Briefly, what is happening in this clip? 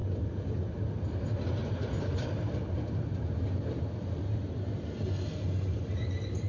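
Tram running along the track, heard from inside the driver's cab.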